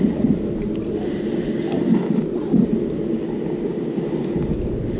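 Wind-driven chop lapping against a small fishing boat's hull, with wind on the microphone. There are a few short slaps of water: near the start, about two seconds in, and again about three seconds in.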